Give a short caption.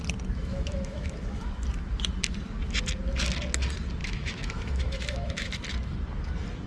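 Cats crunching dry kibble: quick, irregular crackling of chewing.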